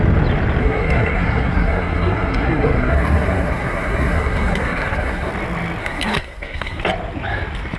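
Mountain bike riding over brick pavers: wind on the microphone and the tyres' rumble. About six and a half seconds in there is a sharp click, then quieter rolling over grass with scattered ticks and rattles from the bike.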